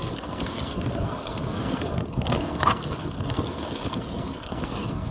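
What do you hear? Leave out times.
Wind rushing over the microphone and tyres running over a rough dirt and gravel trail at speed, with frequent short knocks and rattles from a Giant Anthem 2 27.5 cross-country mountain bike.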